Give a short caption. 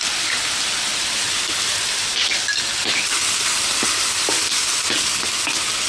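Chopped onions and curry leaves sizzling in a large stainless steel wok, with a wooden spoon scraping and knocking against the pan as they are stirred.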